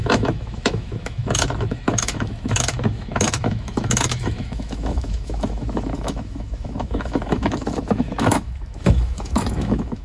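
Hand ratchet with a 10 mm socket clicking in short, irregular runs as the bolts of the pillar grab handle are backed out.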